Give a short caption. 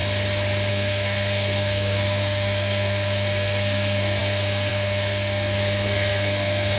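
Primus RS16 front-loading washing machine running with a steady hum.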